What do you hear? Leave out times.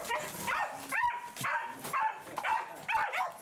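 Welsh corgi vocalising in excitement at a greeting.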